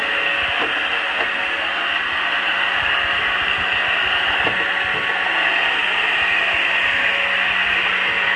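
Pure Clean robot vacuum running on carpet, a steady whir from its motor and brushes with a few light clicks.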